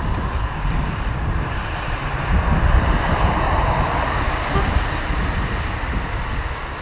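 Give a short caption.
Wind buffeting the microphone of a camera on a moving bicycle: a steady low rumble with a hiss over it.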